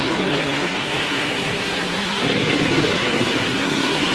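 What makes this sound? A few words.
city ambience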